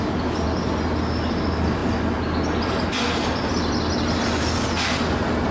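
Steady outdoor background noise, broken twice by a sharp slap about two seconds apart, a little past halfway and near the end, from a martial artist's movements on a wooden deck.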